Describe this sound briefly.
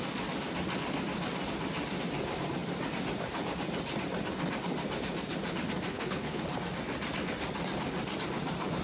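Steam-hauled heritage train carriage running along the track, heard from an open carriage window: a loud, steady rumble with a rapid clatter throughout.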